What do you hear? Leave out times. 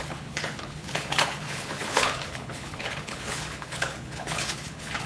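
Irregular light clicks and rustles over a steady low room hum, as people move about in a small room.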